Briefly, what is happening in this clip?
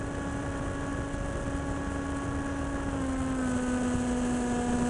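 Electric motor and propeller of an AXN Floater Jet RC foam plane whining steadily, heard from the camera on board, over a rush of wind.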